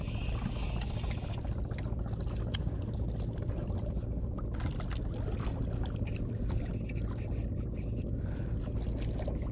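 Steady low hum of a small fishing boat's engine running, with a few light clicks scattered through it.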